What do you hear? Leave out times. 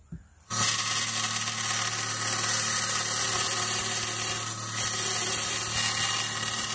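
Bandsaw running and cutting a small sheet of Lexan polycarbonate: a steady motor hum under the blade's hiss.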